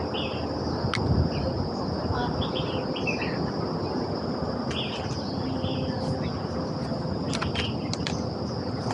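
Insects buzzing steadily at a high pitch, with short bird chirps scattered through, over a steady low background noise. A sharp click about a second in.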